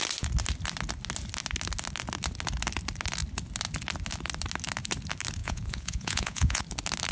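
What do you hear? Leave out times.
Wood campfire crackling and popping, a dense run of sharp snaps.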